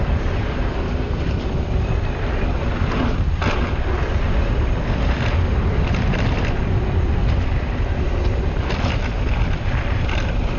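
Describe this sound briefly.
Wind rushing over the microphone of a mountain bike in motion, a steady loud rumble, with a few short knocks and rattles along the way.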